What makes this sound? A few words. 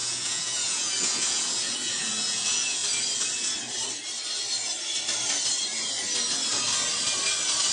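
circular saw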